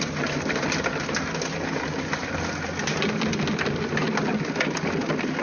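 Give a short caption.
Single-shaft plastic lump shredder grinding a large plastic lump: loud, dense grinding over a low drive hum, turning into irregular crunches and knocks as the rotor teeth bite chunks off.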